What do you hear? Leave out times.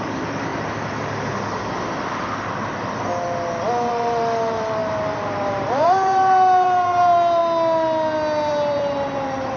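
Fire apparatus sirens.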